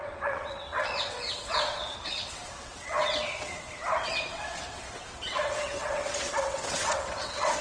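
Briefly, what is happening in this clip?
A dog yelping and whining in short, high-pitched calls, over and over in quick runs.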